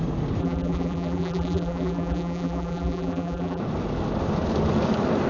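Car wash heard from inside the car: a steady rush of water spraying against the windscreen and body, growing louder about four and a half seconds in.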